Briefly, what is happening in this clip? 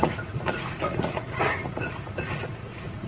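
Hands tossing sliced raw potatoes in an oily herb marinade in a glass baking dish: soft wet shuffling and faint clicks of potato against glass.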